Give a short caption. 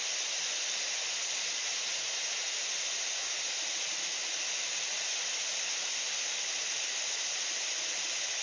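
Waterfall pouring over a rock face: a steady, unbroken rush of falling water.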